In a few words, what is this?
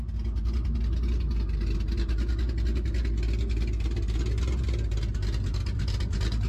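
car engine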